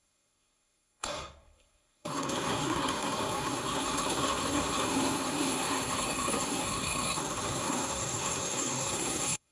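A single hammer strike on a center punch against the steel blank, ringing briefly, then a drill press boring a pin hole through hard circular-saw-blade steel, running steadily for about seven seconds before cutting off suddenly near the end.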